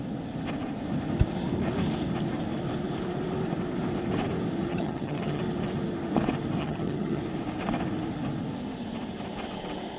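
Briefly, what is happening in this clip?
Steady rushing road noise from a bicycle moving along a paved street.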